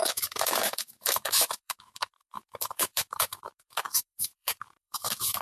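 A paper bag of cornstarch crinkling as it is tipped and squeezed, with the powder pouring into a plastic tub: a quiet scatter of short, irregular crackles.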